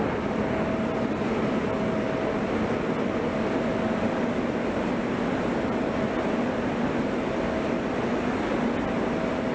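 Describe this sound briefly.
Steady rush of wind over an onboard camera on a small aircraft in flight, with the low, steady hum of its motor and propeller underneath and a higher tone that fades in and out.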